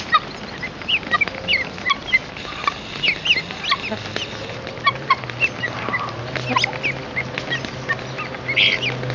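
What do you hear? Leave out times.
Young helmeted guineafowl feeding in a flock, giving many short, sharp calls and clicks scattered irregularly throughout.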